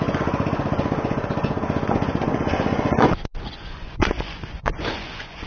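A small engine running with a fast, even chug, which breaks off suddenly about three and a half seconds in. Two sharp clicks follow.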